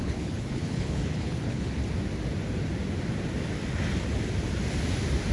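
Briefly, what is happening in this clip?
Rough sea surf breaking and washing over rocks, with wind buffeting the microphone in a steady low rumble.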